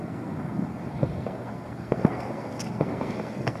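Wind rushing on the microphone outdoors, with a few faint scattered clicks and pops.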